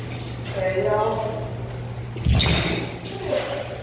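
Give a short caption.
Indistinct voices over a steady low hum.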